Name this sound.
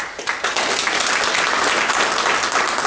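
applause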